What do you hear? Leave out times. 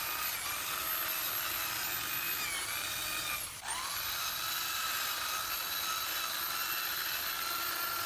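Bosch corded electric drill spinning a wire cup brush against a rusty steel wheel to strip the rust. The motor whines steadily, and its pitch sags and recovers as the brush is pressed into the metal.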